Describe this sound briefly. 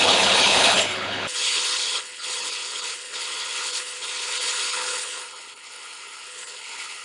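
Benchtop milling machine running with a steady whine as a tool is fed down into a steel lathe chuck jaw held in the vise.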